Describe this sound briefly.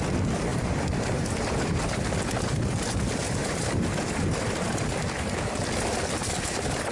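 Mountain bike riding on a dirt trail: a steady rush of wind on the microphone mixed with tyre rumble over dirt and stones.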